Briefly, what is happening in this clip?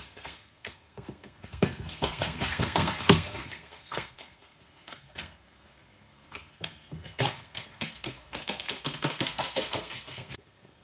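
A crow bathing in a shallow plastic tray of water.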